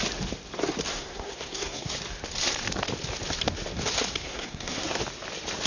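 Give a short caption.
Footsteps through woodland undergrowth: uneven crunching and rustling of leaves and brush underfoot as a person walks.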